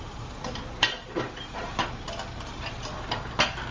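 Stock steel exhaust of a Kawasaki Ninja 650 being wiggled free of its header and chassis mount by hand: scattered metal clinks and knocks, the sharpest about a second in and again about three and a half seconds in.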